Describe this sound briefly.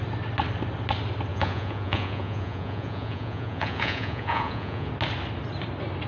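Basketball being dribbled on an outdoor hard court.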